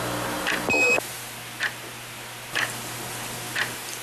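A clock ticking faintly, one tick a second, in a quiet room. About a second in there is a brief louder noise with a short high beep.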